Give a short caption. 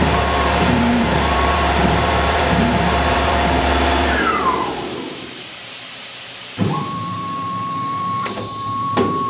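Tormach PCNC 1100 CNC mill running as it finishes peck-drilling with a 1/8-inch twist drill.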